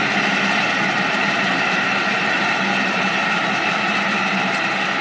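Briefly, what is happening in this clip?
1950s Budworth jet engine running steadily: a constant whine over a rushing hiss, gradually getting quieter.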